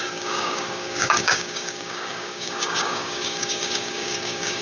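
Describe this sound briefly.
Small RC axle parts clicking and tapping as they are handled on a bench mat.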